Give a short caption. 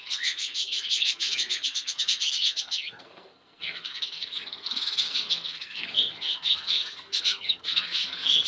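A flock of budgerigars chattering and chirping without pause, a dense high warble of many short calls.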